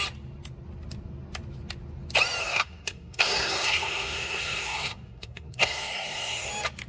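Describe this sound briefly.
Cordless drill driving a thread chaser through the threads of a broken bolt's hole in an engine. It runs in repeated short trigger pulses, its motor whine rising as it spins up and falling as it winds down each time.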